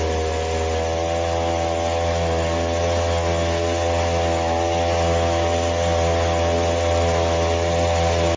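Boat outboard motor running at a steady speed, a constant low engine note that cuts off abruptly near the end.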